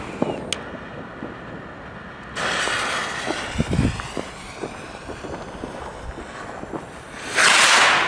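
Small sky rocket: its fuse hisses and sputters from about two and a half seconds in, then near the end the rocket launches with a loud rushing whoosh that fades as it climbs.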